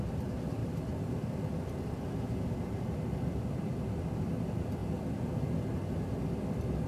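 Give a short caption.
Boeing 737 Classic full flight simulator's sound system playing the landing rollout: a loud, steady rumble of the engines in reverse thrust and the wheels on the runway.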